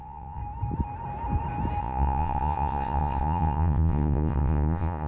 Sound effects > Other mechanisms, engines, machines
Alarm sounding as lock in floating harbour opens from further away and alarm stops.